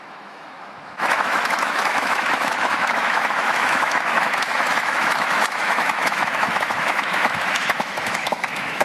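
Audience applauding, starting suddenly about half a second in and thinning out near the end.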